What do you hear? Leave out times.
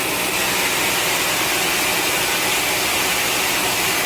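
Sawmill vertical band saw running steadily as its blade rips lengthwise through a long, dry hardwood log.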